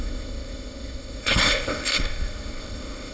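Shotgun fired at a flying duck: one loud report about halfway through with a short echo, followed about two-thirds of a second later by a second, quieter sharp crack.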